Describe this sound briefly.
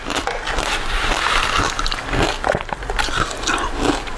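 Shaved ice dusted with matcha powder being bitten and chewed up close: a dense, continuous run of crackling crunches.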